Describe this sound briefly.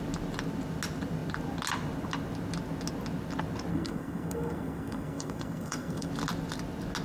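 Hedgehog crunching dry cat kibble from a plastic bowl: irregular sharp crunches and clicks, some single and some in quick clusters.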